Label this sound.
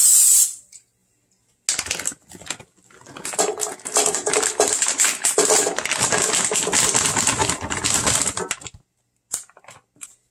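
cooking spray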